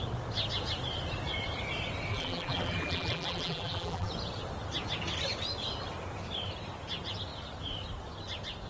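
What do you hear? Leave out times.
Birds chirping busily over a steady low background rumble, with a couple of faint clicks.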